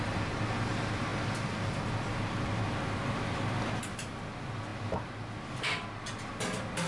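A large aluminium pot boiling hard on a gas burner: a steady rushing roar with a low hum. About halfway through it drops a little, and a metal ladle clinks against the pot several times while skimming.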